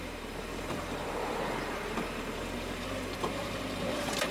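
GAZelle van running and rolling slowly, heard from inside the cab as a steady engine hum with road noise. A single sharp click sounds about four seconds in.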